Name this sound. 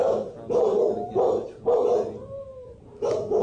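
dog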